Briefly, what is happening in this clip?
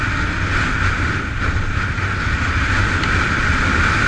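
Head alpine skis sliding over snow with a steady hiss, and wind buffeting the body-mounted camera's microphone with a low rumble.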